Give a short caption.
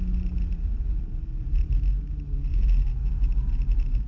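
Turbocharged Mazda Miata's four-cylinder engine heard from inside the cabin under hard driving on track, its pitch climbing in pulls and dropping for shifts and braking, over heavy low road and wind rumble.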